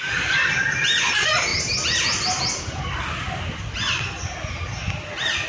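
Birds chirping: short arching chirps repeated throughout, with a quick run of about six high chirps between about one and a half and three seconds in. A sharp click a little over a second in is the loudest sound.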